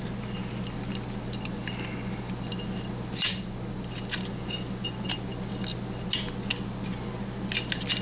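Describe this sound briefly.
Scattered small clicks and clinks of a clamp and metal parts being handled and fitted on an AR-15 lower receiver.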